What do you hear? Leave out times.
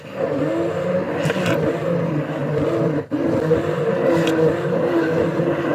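RTECH hand-held stick blender's electric motor running steadily as it blends a milkshake in a glass jug.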